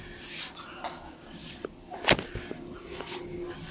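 A steady low hum with a few small clicks and one sharp knock a little past halfway.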